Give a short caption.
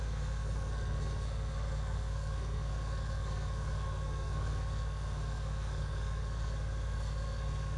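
The 1999 GMC C6500 truck's 7.4L V8 gas engine idling steadily, with a thin constant whine over the low engine note.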